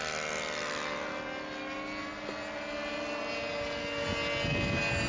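Engine of a radio-controlled model airplane droning steadily as the plane flies, its pitch dropping a little in the first second as it moves away. Wind rumbles on the microphone near the end.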